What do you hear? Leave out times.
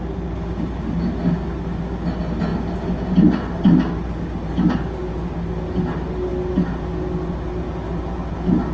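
A steady low hum of background noise.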